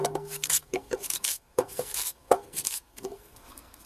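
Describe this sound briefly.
Knife shaving pieces off a raw white radish held in the hand, a quick irregular series of crisp cuts as the slices drop into the pot.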